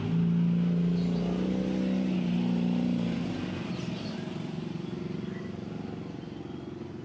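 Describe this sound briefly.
A motorcycle passing on the road.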